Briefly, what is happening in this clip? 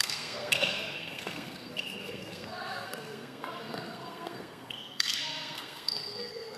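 Chestnut-wood fighting canes striking and clashing again and again in a canne de combat bout, each sharp crack ringing briefly in a large sports hall, with shoes squeaking on the gym floor between hits.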